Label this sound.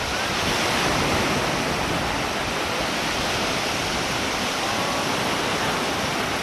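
ocean waves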